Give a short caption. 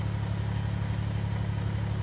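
Kubota BX compact tractor's three-cylinder diesel engine idling steadily.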